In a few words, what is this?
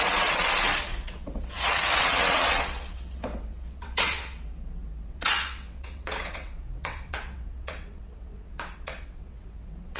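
knitting machine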